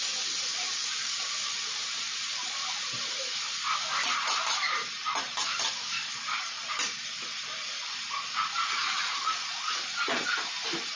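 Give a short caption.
Carrots, garlic and tomatoes sizzling in hot oil in a wok as they are stir-fried with a spatula.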